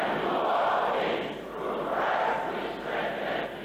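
A congregation reading a Bible verse (Philippians 4:13) aloud together: many voices speaking at once in unison, blending into one mass of speech that swells twice.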